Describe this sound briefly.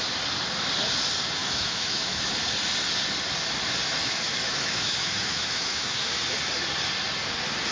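Rescue helicopter running on the ground after landing: a steady hissing turbine noise that holds at one level throughout.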